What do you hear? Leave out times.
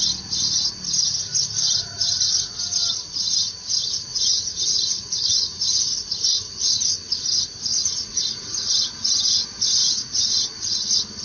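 Bird-trapping lure speaker playing recorded sparrow chirping.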